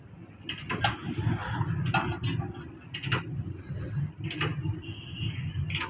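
Sharp metallic knocks and scrapes, about seven of them spread irregularly, from the steel mould shell of a cast cement sewer pipe being handled and worked loose by hand, over a steady low rumble.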